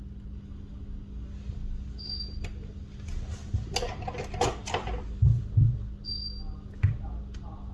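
Small clicks, rustling and a few dull knocks from tools and phone parts being handled during a smartphone teardown, over a steady low hum. A short high beep sounds twice, about two seconds in and again past six seconds.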